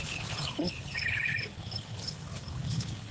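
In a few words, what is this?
insect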